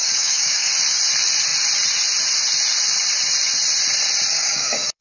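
Tilapia frying in hot mustard oil in a kadai, a steady sizzle. It cuts out for an instant near the end.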